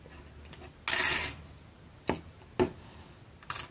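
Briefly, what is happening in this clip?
Thin etched-steel sheet and small metal parts of a Metal Earth model kit clinking and rattling on a tabletop as they are handled.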